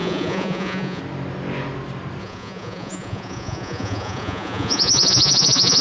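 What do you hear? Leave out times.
Male scarlet minivet singing.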